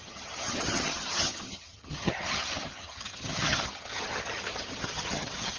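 Footsteps and rustling in dry fallen leaves, with a sharp click a little over two seconds in.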